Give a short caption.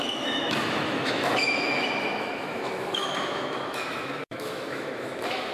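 Badminton play in a large, echoing sports hall: repeated sharp racket strikes on the shuttlecock and short, high squeaks of sneakers on the court floor, with voices in the background.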